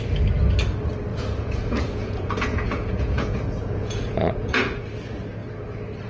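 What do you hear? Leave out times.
Light clicks and clinks from handling a newly installed sliding glass door's frame and latch hardware.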